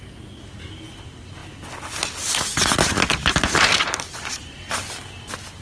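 Newspaper coupon insert pages handled and turned, a burst of paper rustling and crinkling from about one and a half seconds in until past four, opening with a sharp snap, then a shorter rustle about four and a half seconds in.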